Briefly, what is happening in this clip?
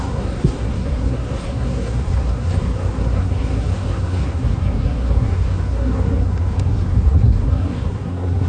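Honeybees buzzing around an open hive as bee-covered frames are lifted out, with a few light knocks of wooden frames.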